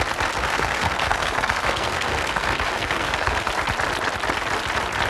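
Studio audience applauding steadily, many hands clapping at once.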